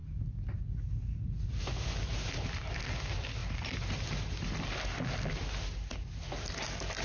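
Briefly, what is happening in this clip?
A parcel wrapped in grey duct tape and packing tape crinkling and crackling as it is cut open with scissors.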